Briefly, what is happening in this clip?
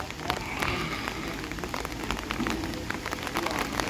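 Light rain pattering: many small irregular ticks over a faint steady hiss, with faint voices now and then.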